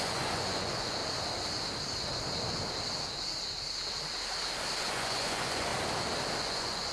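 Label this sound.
sea waves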